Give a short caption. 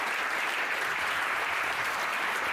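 A large seated audience applauding with steady, dense clapping, welcoming a speaker as he comes up.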